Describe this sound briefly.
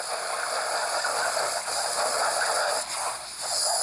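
Spotting-board steam gun blowing a steady jet of steam onto a garment to flush out a Sharpie ink stain.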